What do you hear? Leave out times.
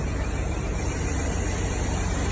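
Heavy engine idling steadily: a low, even hum with a hiss over it.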